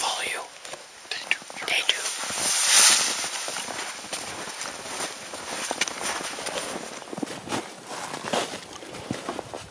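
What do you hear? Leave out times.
Low whispering and the rustle and crunch of someone moving through snow and brush, with many small irregular clicks.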